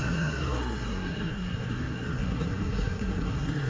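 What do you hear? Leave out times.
Yamaha RX-King's single-cylinder two-stroke engine on a road test after a gearbox repair, its note rising and falling several times as the throttle opens and closes through the gears.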